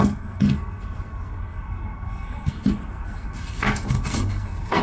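Table tennis rackets, a mini racket and a full-size blade, being handled, turned over and set down on a cloth: about six scattered light wooden knocks and clicks, the loudest near the end.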